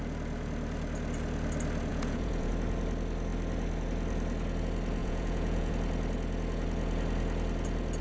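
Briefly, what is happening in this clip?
Motor cruiser's inboard engine running steadily at low cruising speed.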